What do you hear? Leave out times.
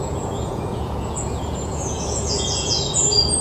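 Outdoor bird chorus: birds chirping in short, high notes again and again over faint background noise.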